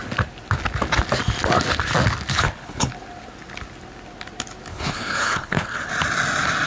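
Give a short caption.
Fingers picking and scratching at the packing tape and cardboard of a shipping box.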